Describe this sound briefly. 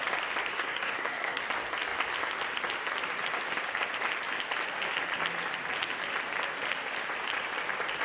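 Audience applauding: dense, steady clapping that goes on throughout.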